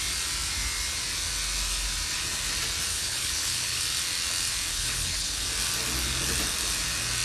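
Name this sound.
grooming machine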